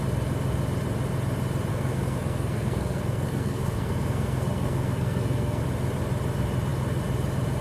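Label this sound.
fire engine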